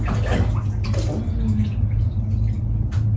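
Water sloshing in a birthing pool as a woman shifts position in it, over a steady low hum, with a low voice sound now and then.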